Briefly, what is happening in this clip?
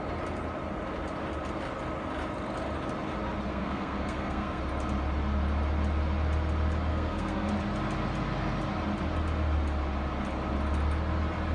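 Scania K320UB6 city bus's five-cylinder diesel engine and drivetrain heard from inside the passenger cabin while the bus is driving.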